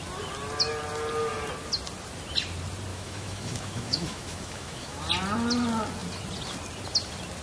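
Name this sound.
animal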